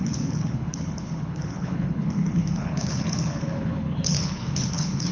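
Irregular light clicks and rustles of hands working a rubber band around a glass test tube, over a steady low hum in the room.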